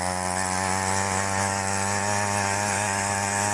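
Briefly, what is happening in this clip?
Mini weeder's small petrol engine running steadily under load while its rotary tines churn through soil, the pitch wavering slightly as the load changes.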